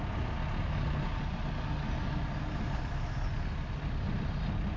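Heavy diesel vehicle engine running steadily, with a continuous low drone and no change in speed.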